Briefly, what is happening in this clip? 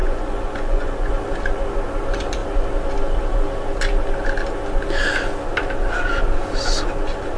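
Scattered small clicks and taps of needle-nose pliers handling wires and parts inside an opened plastic remote-control transmitter, with a few short rustles, over a steady low hum.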